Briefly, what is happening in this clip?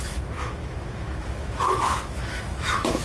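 A person breathing hard during a workout set.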